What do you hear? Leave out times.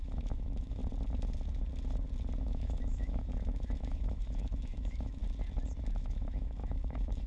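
Steady low rumble of a car driving at highway speed on a wet road, heard inside the cabin: tyre and road noise with the engine underneath.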